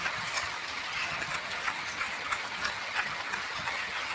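Light, irregular clicking, a few clicks a second, like hoofbeats, with a soft low thump near the end.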